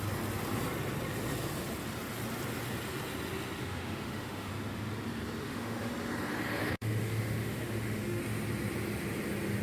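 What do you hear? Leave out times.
Street traffic: motor vehicles driving past on wet roads.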